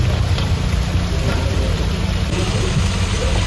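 Steady rushing hiss over a low rumble: the kitchen noise of rows of clay tagines heating over charcoal braziers.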